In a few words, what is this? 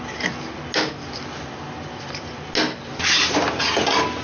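cordless drill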